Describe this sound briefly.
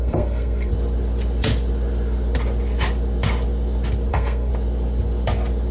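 Chef's knife chopping shrimp on a plastic cutting board.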